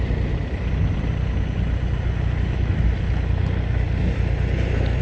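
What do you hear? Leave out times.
Takeuchi TB230RA mini excavator's diesel engine running steadily under load as the boom, arm and bucket are worked and the machine tracks and turns.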